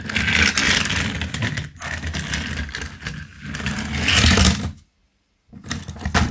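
Push-along toy engine's wheels rolling and rattling along plastic TrackMaster track, pushed by hand. The rolling stops for a moment about five seconds in, then starts again.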